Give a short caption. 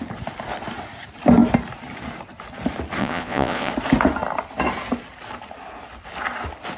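A dog nosing and digging through a box of crumpled paper bags and plastic bags in search of hidden kibble: irregular rustling and crinkling.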